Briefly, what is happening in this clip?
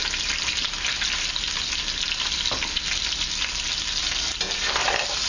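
Onions, carrots and potatoes sizzling steadily in plenty of hot oil in a stainless steel pan, with a metal spoon stirring and scraping through them now and then.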